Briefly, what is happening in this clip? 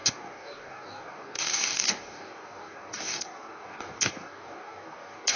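Shielded metal arc (stick) welding with an E6013 electrode on steel plate.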